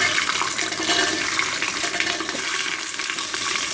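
Whole peeled shallots dropped into hot oil in a pressure cooker, starting a sudden loud sizzle that goes on as a steady frying hiss.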